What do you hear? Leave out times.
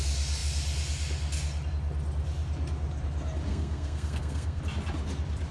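Canadian Pacific diesel freight train moving slowly through a yard: a steady low rumble of locomotive and rolling cars that grows louder as the freight cars pass.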